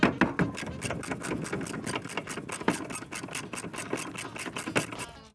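Ratchet wrench clicking rapidly and unevenly as an 18 mm rear brake carrier bolt is unscrewed the rest of the way after being broken free. The clicking stops shortly before the end.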